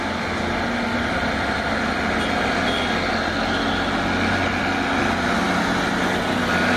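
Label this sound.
truck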